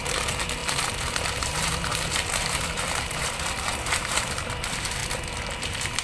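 Thin plastic bag crinkling and rustling as dry misua noodles are broken out of it by hand, with many small crackles.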